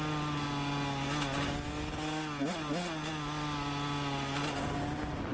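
1999 Honda CR125R's 125 cc single-cylinder two-stroke engine running at speed on steady throttle, its pitch slowly easing down. The note wavers briefly about two and a half seconds in and again near the end.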